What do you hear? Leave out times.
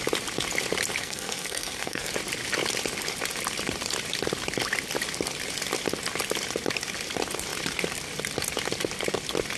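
Steady rain, many separate drops tapping sharply on a surface close by.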